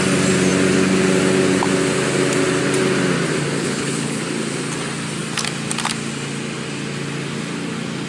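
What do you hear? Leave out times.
Sentry 14V-B outdoor warning siren sounding a steady tone during its test.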